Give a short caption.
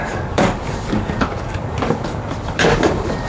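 Black plastic side panel of a 2002 Yamaha Grizzly 660 ATV being pulled off by hand.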